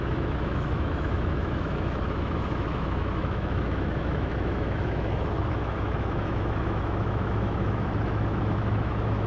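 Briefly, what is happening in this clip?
Heavy diesel machinery running steadily: a telehandler driving across a gravel yard as it unloads a truck.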